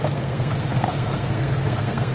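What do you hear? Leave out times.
Ginger-garlic-honey sauce bubbling in a frying pan as it is stirred, a faint steady sizzle over a low hum.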